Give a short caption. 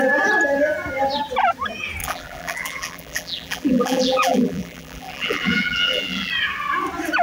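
Caged grey francolins (teetar) calling.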